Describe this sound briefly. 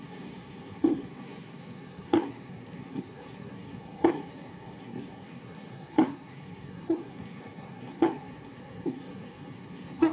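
Hands patting a clothed knee in a steady rhythm.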